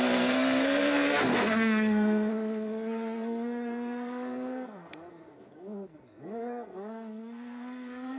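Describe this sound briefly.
Rally cars driven flat out on a gravel stage, one after another: a high-revving engine note climbs through the gears and drops with each shift or lift.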